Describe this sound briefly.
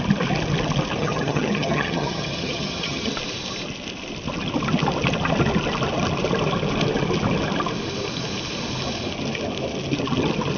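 Scuba diver breathing through a regulator underwater.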